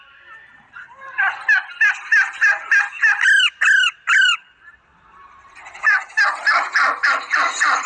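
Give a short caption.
Alexandrine parakeet calling.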